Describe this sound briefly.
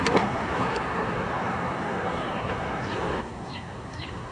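Large plastic bag of earthworm castings rustling and crinkling as it is handled.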